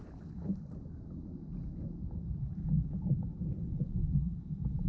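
Low rumble of water and wind around a fishing kayak, with scattered light knocks, growing louder about two and a half seconds in.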